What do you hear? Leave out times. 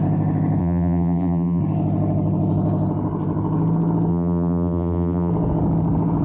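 Small tug boat's engine running steadily.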